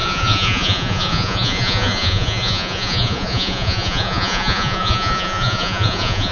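Outdoor film ambience: small birds chirping repeatedly, about three short chirps a second, over a steady low background hiss, with two long thin whistled notes, one near the start and one past the middle.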